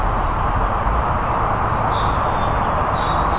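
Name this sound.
outdoor ambience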